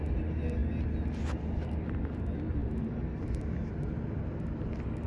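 Steady low rumble of a moving road vehicle heard from inside the cabin: engine and tyre noise on the road.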